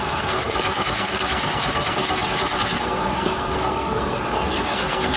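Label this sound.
paintbrush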